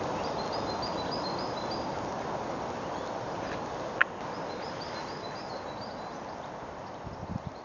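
Outdoor woodland ambience: a steady noise haze that fades gradually, with a small bird calling in two runs of quick high chirps and a single sharp note between them.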